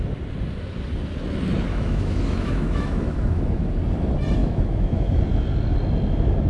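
Road and traffic noise heard from a moving car on city streets: a steady low rumble of tyres and engines that grows louder about one and a half seconds in.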